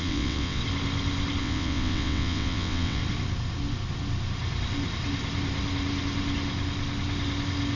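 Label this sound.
bus engine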